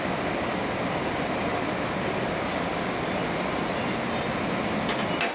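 Steady rushing roar of a commercial kitchen's gas range burner on high flame and its ventilation, with a few light metallic clinks about four and a half seconds in.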